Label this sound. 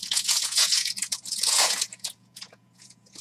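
card pack wrapper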